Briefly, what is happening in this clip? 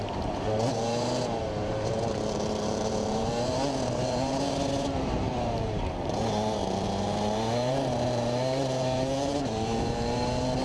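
Rotax Max DD2 125 cc two-stroke kart engine heard onboard at racing speed, its revs climbing and falling back again and again as the kart accelerates and brakes, over a steady hiss.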